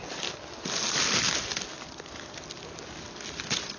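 Rustling of low forest-floor shrubs being brushed and pushed through, a brief swishing rustle about a second in, then quieter with a few faint clicks and a sharper click near the end.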